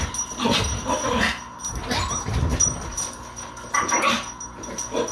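Two small dogs play-fighting, with yips and whimpering in short irregular bursts.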